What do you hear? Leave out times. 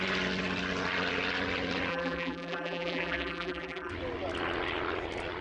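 Miles Magister's propeller and de Havilland Gipsy Major four-cylinder engine as the aircraft comes down onto the grass and rolls out.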